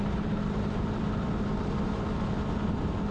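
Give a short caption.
A vehicle on the road at a steady speed: an engine hum that holds one pitch over a constant rush of tyre and wind noise.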